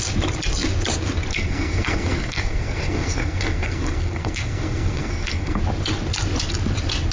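A person chewing and biting food close to the microphone, with irregular crunches and mouth clicks, several a second.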